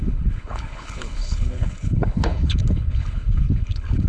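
Wind buffeting the microphone and water noise on an open boat, mostly low-pitched and uneven, with a few sharp clicks a little over two seconds in.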